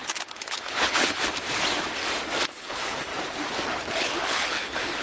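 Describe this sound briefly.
Nylon hammock and tarp fabric rustling and crinkling, with many small crackles, as a person climbs into the hammock and settles in.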